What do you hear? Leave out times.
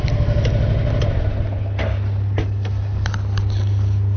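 Honda Forza maxi-scooter's engine running as it rides slowly through streets, the note rising and falling with the throttle.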